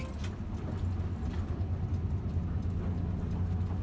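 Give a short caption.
Intercity bus cruising in traffic, heard from inside at the front: a steady low engine and road rumble, with a few brief clicks.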